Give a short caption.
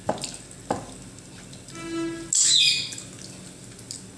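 A person chewing a home-cooked meal.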